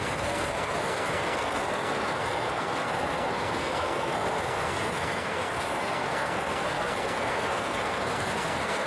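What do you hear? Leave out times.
Long freight train of tank wagons rolling past at close range behind two electric locomotives: a loud, steady rumble and clatter of steel wheels on rail.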